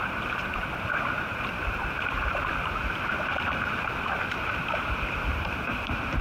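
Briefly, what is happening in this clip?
Wind buffeting the microphone on open water over a steady hiss, with scattered small ticks and splashes of water.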